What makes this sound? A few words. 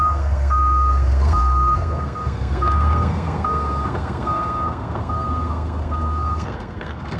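reversing alarm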